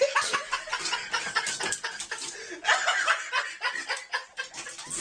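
People laughing and chuckling in short, choppy bursts.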